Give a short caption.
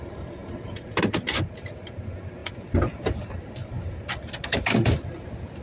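Steady low hum of a stopped vehicle's running engine heard from inside the cab.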